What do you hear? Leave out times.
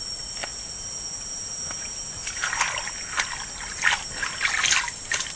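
Stream water splashing, trickling and dripping as leafy greens are swished and rinsed by hand to wash the soil off their roots.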